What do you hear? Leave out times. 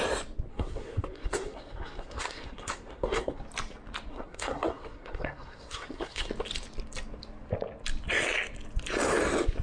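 Close-miked eating of chili-glazed grilled ribs: irregular bites and wet chewing of the saucy meat, with a handful of louder bites spaced through.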